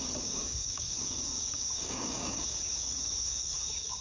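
Woodland insect chorus: a steady, high-pitched shrill that holds throughout, with a faint rustle about two seconds in.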